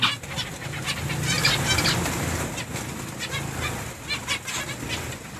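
A flock of zebra finches giving short, rapidly repeated calls in clusters, with wing flutters among them.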